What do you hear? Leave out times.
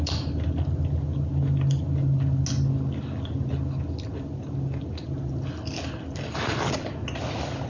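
Close-up mouth sounds of someone chewing crispy battered onion rings, with a few sharp crunchy clicks.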